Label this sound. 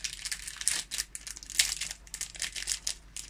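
plastic packet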